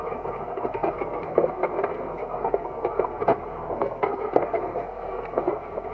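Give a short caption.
Disc harrow towed by a Universal DT445 diesel tractor, its steel discs cutting and turning clods of soil: a steady grinding clatter full of small knocks.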